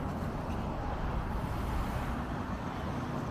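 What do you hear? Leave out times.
City street traffic.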